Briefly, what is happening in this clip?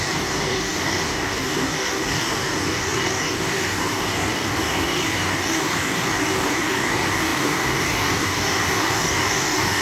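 Airbus A330-300 jet airliner running at idle.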